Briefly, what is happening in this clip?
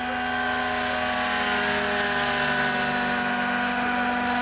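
Radio-controlled scale model helicopters in flight: a steady whine of rotor and drive made of several held tones. The first is an AS350 Squirrel-style model.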